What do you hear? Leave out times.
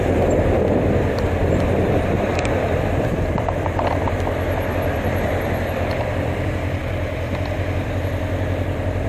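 Motorcycle engine running steadily while riding on a wet road, under a rush of wind and road noise.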